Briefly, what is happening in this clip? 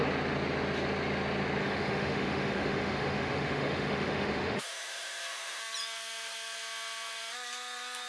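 A forklift engine runs steadily with a low hum.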